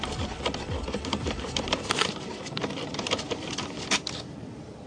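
Quarter-inch ratchet with a Torx T25 socket clicking in quick, uneven runs as a dash speaker screw is backed out. The clicking stops a little after four seconds in.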